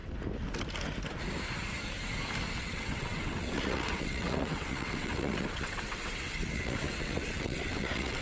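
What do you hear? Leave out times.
Wind buffeting a helmet or chest camera's microphone while a YT Tues downhill mountain bike rolls fast over dirt, roots and rocks, the bike rattling and knocking over the bumps.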